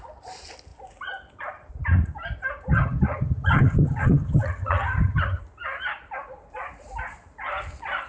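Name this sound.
dog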